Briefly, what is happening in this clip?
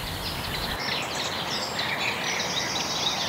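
Eurasian reed warblers singing: a dense, continuous chattering of short repeated notes over a steady background hiss.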